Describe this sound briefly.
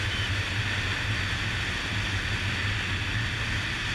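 Steady wind rush over an action camera's microphone, with a Honda Dazzler's single-cylinder engine running evenly underneath as the motorcycle cruises along an open road.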